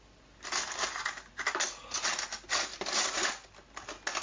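Metal cutlery clattering as a fork is picked out, a run of irregular clinks and rattles starting about half a second in.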